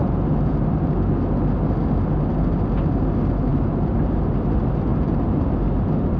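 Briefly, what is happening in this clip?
Steady in-flight cabin noise of an Airbus A220, heard from a window seat beside the wing: the even drone of its Pratt & Whitney PW1500G geared turbofan engines and the rush of air past the fuselage, with no change in level.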